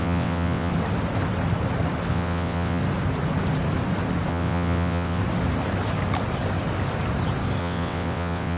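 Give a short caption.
Waterfall: a steady rush of falling water.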